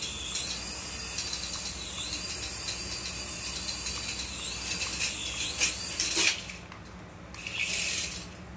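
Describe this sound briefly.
Small toy RC helicopter's electric rotor motors running, a high whine that wavers up and down in pitch.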